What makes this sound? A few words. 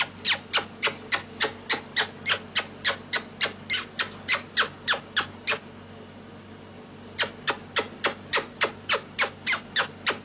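parrot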